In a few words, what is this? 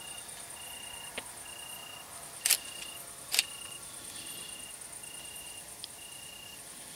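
cricket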